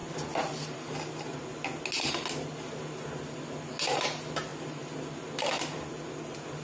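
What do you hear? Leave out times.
Spoon clinking and knocking against a stainless steel mixing bowl and ingredient containers while ingredients are added. There are about seven sharp taps, some in quick clusters, over a faint steady hum.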